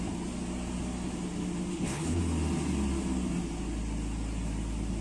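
A Toyota AE92 Corolla's 4E-FTE turbo four-cylinder idling, given one quick throttle blip about one and a half seconds in; the revs rise and fall back to a steady idle. The blip tests whether the idle still hunts up and down after revving, a fault the owner traced to a faulty throttle position sensor.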